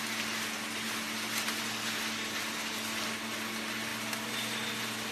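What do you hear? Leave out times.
Horizontal hydraulic baling press running: a loud, steady machine noise from its hydraulic power unit and compressing ram.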